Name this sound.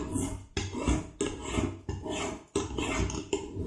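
wood shaving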